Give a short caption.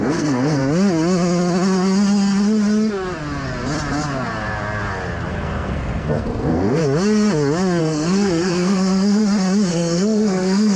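Yamaha YZ125 two-stroke motocross engine revving hard, with quick rises in pitch as it pulls up through the gears.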